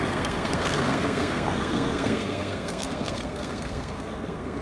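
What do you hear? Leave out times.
A low outdoor background with a few small clicks.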